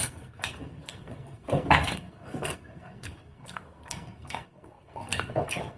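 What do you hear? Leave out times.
Close-miked eating sounds from people eating chicken and rice by hand.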